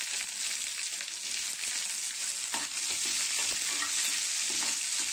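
Chopped onions sizzling in hot oil in a pan with chopped ginger and garlic, a steady frying hiss. A perforated metal spoon stirs them, knocking lightly against the pan now and then.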